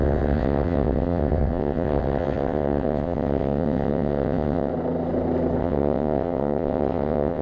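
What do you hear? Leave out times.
Helicopter hovering close overhead.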